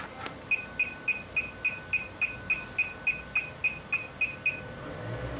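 HIFU face-lifting machine firing a line of ultrasound pulses through its handpiece, giving a short high beep with each shot: about fifteen even beeps, roughly three and a half a second, after a single click just before the first.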